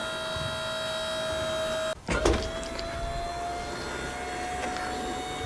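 Electric hydraulic pump of an RV's Lippert Level Up leveling system whining steadily as the slide-outs and jacks are cycled to work fresh anti-stiction fluid through the system. The whine breaks off abruptly a little over one and a half seconds in and resumes, slowly rising in pitch.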